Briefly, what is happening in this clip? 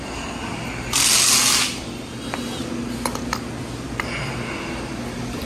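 Hand-tool work on a dirt bike.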